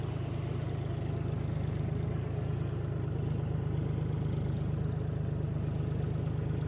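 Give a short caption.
John Deere 5050D tractor's three-cylinder diesel engine running steadily under load while pulling a plough, heard close from the driver's seat.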